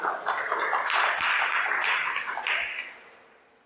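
A small audience applauding, the clapping dying away about three seconds in.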